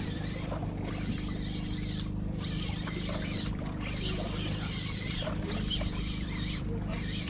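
Boat engine running steadily, a low even hum, under a rushing hiss of sea water that dips briefly every second or two.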